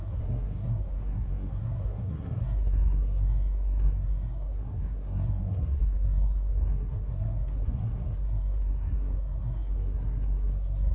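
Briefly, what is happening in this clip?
Inside the cab of a MAN TGX 470 truck on the move.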